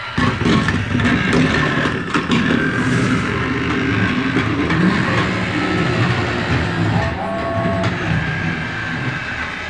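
Small battery-powered toy train running along its track, its motor whirring steadily. A few sharp knocks come in the first couple of seconds.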